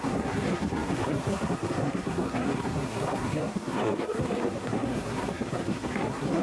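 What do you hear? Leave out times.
Wind buffeting the camera's microphone in an uneven rumble, with surf washing onto the beach behind it.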